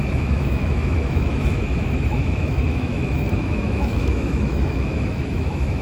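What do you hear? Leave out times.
Electric passenger train running through the station.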